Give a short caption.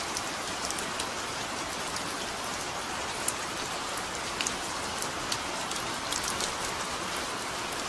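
Steady rain.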